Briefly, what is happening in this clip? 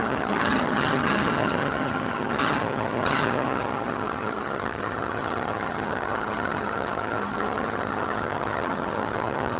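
TAFE 45 DI tractor's three-cylinder diesel engine idling steadily.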